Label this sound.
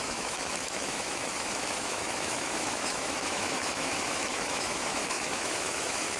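rain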